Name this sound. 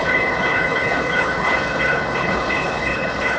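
train horn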